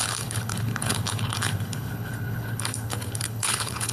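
Foil wrapper of a Pokémon trading card booster pack crinkling and tearing as it is opened by hand: a run of irregular sharp crackles, with two louder rips in the last second.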